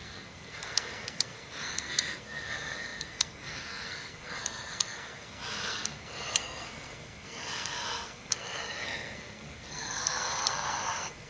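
A man's laboured, gasping breathing: about ten ragged breaths, the last and longest one near the end the loudest, struggling for air. A few sharp clicks come between the breaths.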